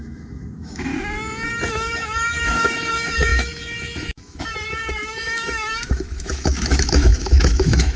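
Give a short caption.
Mountain bike rolling down a rough dirt trail: tyre and wind rumble with constant clicks and knocks from the frame and chain over bumps.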